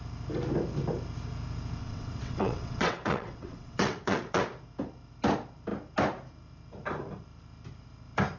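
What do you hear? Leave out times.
Pneumatic nail gun firing nails into the corners of a wooden hive box.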